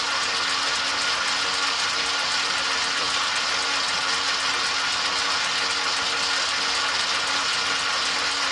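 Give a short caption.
Motor of an enMotion automatic touchless paper towel dispenser running continuously: a steady mechanical whir with a few constant tones and no change in speed.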